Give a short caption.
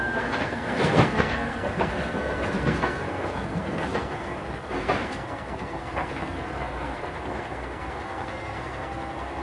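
JR Shikoku 2000 series diesel railcar with its Komatsu SA6D125H engine on the exhaust brake, heard from inside the car as it slows: a steady whine that slowly falls in pitch.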